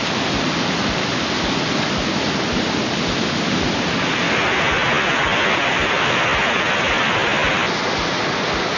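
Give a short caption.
White water rushing down a forest stream fed by a karst spring, running very high after heavy rain.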